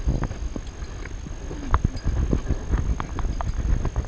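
Footsteps of hikers walking uphill on a dry dirt trail, with irregular footfalls and sharp ticks as they brush through dry scrub, over a low rumble from wind and movement on the body-worn camera.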